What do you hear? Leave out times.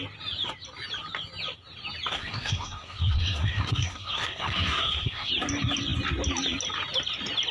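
A dense, continuous chorus of bird chirps and clucking calls on a farm.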